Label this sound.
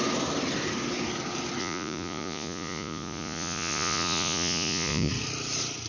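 engine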